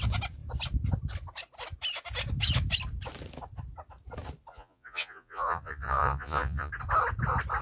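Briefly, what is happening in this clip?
Wind buffeting the microphone in gusts, with small ground-feeding game birds giving soft clucking calls and scratching in dry grass.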